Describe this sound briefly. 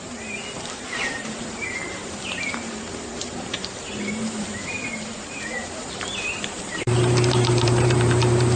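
Baby sloths squeaking.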